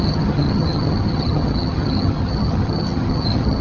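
Crickets chirping steadily, about three short high chirps a second, over a low, even background rumble.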